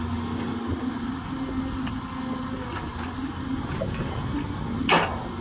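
Caterpillar hydraulic excavator's diesel engine running steadily under load as it digs, swings and dumps soil, with one sharp knock near the end.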